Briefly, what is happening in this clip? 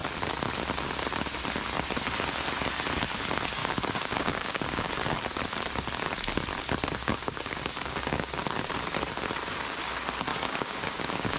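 Heavy rain falling steadily on the road and plants, a dense hiss shot through with sharp drop impacts close by on an umbrella overhead.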